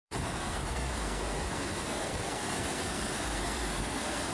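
Waves breaking and washing on a beach, with a heavy, uneven rumble of wind on the microphone. The sound cuts in suddenly after a moment of silence and then holds steady.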